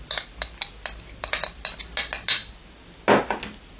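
A spoon clinking and tapping against a bowl as spoonfuls of starch are added: a run of light clinks, then one stronger knock about three seconds in.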